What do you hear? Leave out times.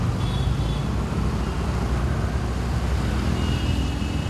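Road traffic of auto rickshaws and motorcycles, engines running steadily, with short horn toots now and then.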